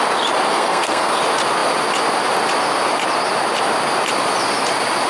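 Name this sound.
insects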